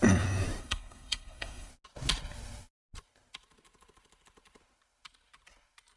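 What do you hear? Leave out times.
Typing on a computer keyboard.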